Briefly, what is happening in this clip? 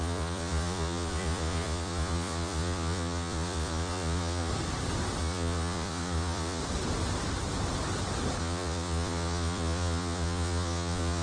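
A paddle steamer's paddle wheel churning the water, heard through a porthole in the paddle box: a loud, steady rush of spray and splashing water with a deep rumble beneath.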